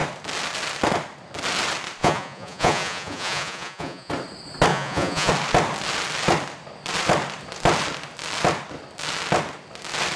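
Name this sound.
fireworks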